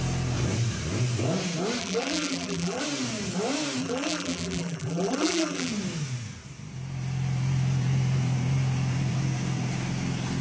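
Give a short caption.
Motorcycle engine idling steadily.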